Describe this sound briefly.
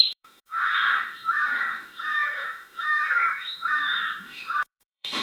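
Birds calling.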